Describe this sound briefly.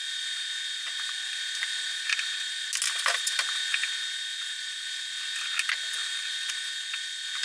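Scattered small clicks and taps of hand tools and metal parts being handled while IGBT transistors are fitted to a welding inverter's heatsink.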